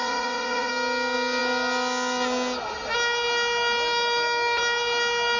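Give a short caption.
Spectators' horns blowing long, steady blasts.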